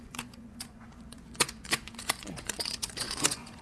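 Poker chips clicking together in irregular taps as a hand handles a stack of chips, with the sharpest click about one and a half seconds in. A faint steady hum sits underneath and stops a little past halfway.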